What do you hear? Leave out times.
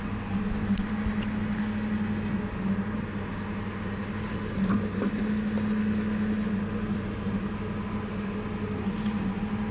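Steady low hum, with a few faint clicks and light knocks.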